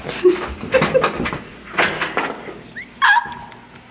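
A woman laughing quietly in short bursts, with a few sharp clicks in between and a brief high squeak about three seconds in.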